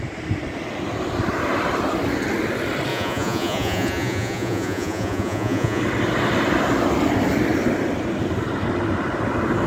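Steady engine drone that slowly grows louder, with a low hum beneath a rushing noise.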